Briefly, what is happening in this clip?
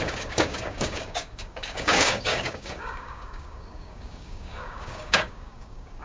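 Wooden fence gate being rattled and worked open: irregular sharp clicks and knocks of the latch and boards, some single and some in quick clusters, over a steady low hum.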